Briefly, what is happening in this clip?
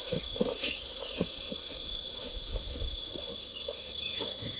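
A steady, high-pitched insect drone holding one tone.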